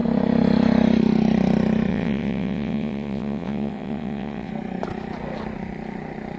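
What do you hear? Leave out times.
A motor vehicle's engine passing by.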